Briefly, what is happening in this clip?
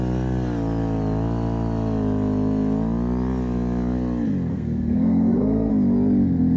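Can-Am Renegade XMR 1000R ATV's V-twin engine running under way, fitted with an STM tuned secondary clutch.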